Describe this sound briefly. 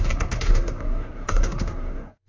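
Typing on a computer keyboard.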